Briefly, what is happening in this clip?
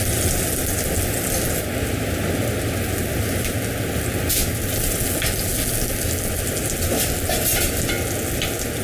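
Wagyu beef patties and a thick onion slice sizzling in olive oil in a frying pan.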